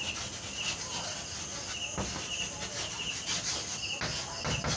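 Chalk scratching and tapping on a blackboard as words are written, with a few sharp strokes near the end. A cricket chirps in short, regular bursts in the background.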